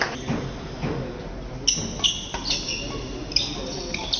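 Badminton doubles rally: sharp racket strikes on the shuttlecock and short, high-pitched squeaks of players' shoes on the wooden court floor, the squeaks starting about two seconds in.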